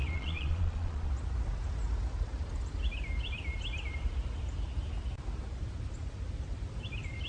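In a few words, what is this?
songbird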